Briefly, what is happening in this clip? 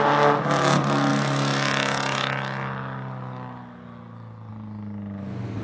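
Lancia Delta HF Integrale Evoluzione's turbocharged 2.0-litre four-cylinder with a straight-pipe exhaust, accelerating hard with the revs climbing and dropping at each gear change.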